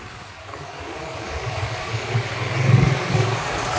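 A motor engine rumbling low, growing louder to a peak about three seconds in, then easing.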